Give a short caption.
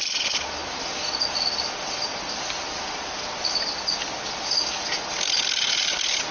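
Newspaper crinkling and rustling under an indigo snake as it moves over the paper, strikes and starts swallowing a mouse, with scattered sharp clicks and scrapes.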